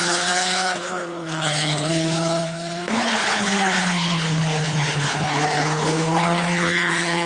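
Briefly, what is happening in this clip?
Rally cars on a hillclimb run one after another, among them a Peugeot 206 and a Renault Clio, their engines revving hard. The pitch climbs through each gear and drops on shifts and braking for the bends, with a few abrupt breaks as one car gives way to the next.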